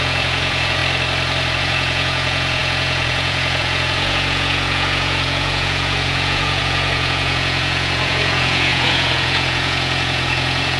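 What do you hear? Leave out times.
Vehicle engine idling steadily.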